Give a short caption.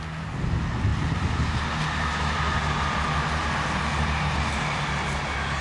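Engine noise of something large passing.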